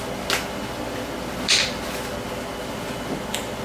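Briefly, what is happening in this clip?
Small hard plastic clicks and snaps as the toy pieces of a Fisher-Price Sit-Me-Up floor seat are handled and clipped on. The clicks are scattered.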